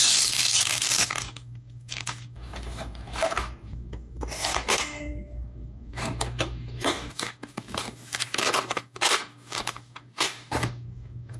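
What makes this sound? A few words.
magic slate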